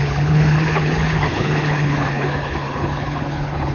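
Mahindra Scorpio SUV's engine pulling under load through deep mud, a steady drone that dips briefly about one and a half seconds in, with mud and water splashing under the tyres.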